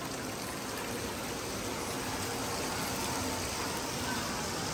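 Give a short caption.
Steady rushing and splashing of water at a water park's slides and lazy river.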